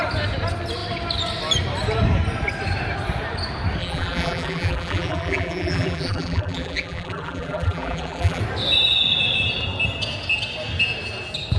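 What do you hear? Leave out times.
Basketballs bouncing on a hardwood gym floor, with players' voices echoing in a large sports hall.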